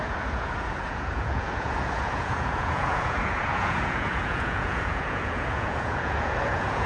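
Steady rumble and hiss of jet engines heard across an airfield, from a twin-engine widebody airliner taxiing, growing slightly louder later on.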